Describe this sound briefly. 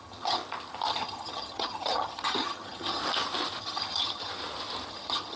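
A person eating close to the microphone.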